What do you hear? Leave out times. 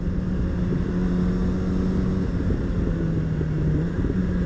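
Suzuki Bandit 600's inline-four engine and exhaust, heard from the rider's seat over wind rush, accelerating.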